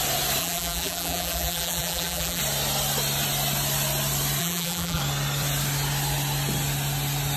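Car-wash spray wand spraying foam onto a car: a loud, steady hiss with a low steady hum underneath.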